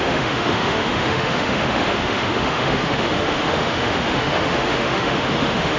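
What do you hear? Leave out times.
Fast stream water rushing steadily over rocks, a constant loud rush with no change in rhythm.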